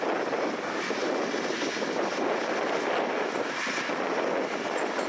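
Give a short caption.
John Deere 8295R tractor's six-cylinder diesel running under load as it pulls a stalk puller/chopper through cotton stalks, a steady noisy drone that comes closer as the tractor nears.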